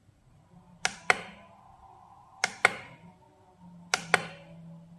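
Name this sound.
clicks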